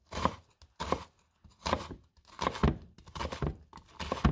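Chef's knife chopping an onion on a wooden chopping board: a steady run of knife strokes knocking into the board, about one and a half a second.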